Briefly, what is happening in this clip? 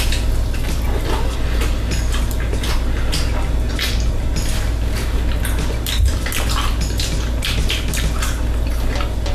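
Close-miked chewing of a hard-shell taco: irregular crunches and wet mouth smacking over a low steady hum.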